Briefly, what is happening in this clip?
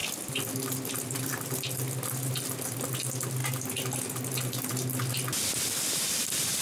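Water dripping in irregular ticks from the eave of a metal-roofed trail shelter.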